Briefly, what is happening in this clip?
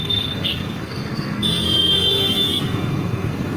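Busy city street traffic: scooter and auto-rickshaw engines running.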